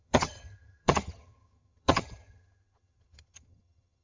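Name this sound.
pistol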